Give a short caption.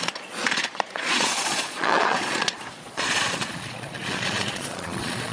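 Slalom skis scraping and carving on hard-packed snow: a series of loud hissing scrapes, one for each turn through the gates.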